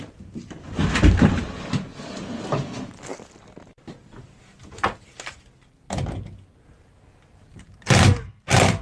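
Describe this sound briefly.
A plastic RV fresh water tank being shoved back into its wooden frame.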